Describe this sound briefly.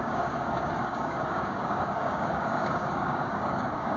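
Steady road and engine noise heard from inside a moving vehicle's cabin, with the tyres running on the concrete interstate pavement at highway speed.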